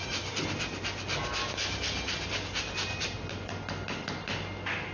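Orange peel being grated on a handheld metal grater: quick repeated rasping strokes, about three a second, that stop near the end.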